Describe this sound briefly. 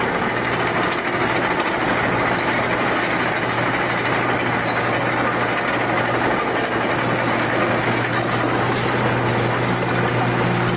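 Diesel construction machinery running steadily, with a low engine hum and scattered metallic clanks and knocks.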